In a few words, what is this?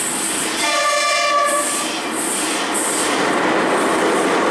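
passenger train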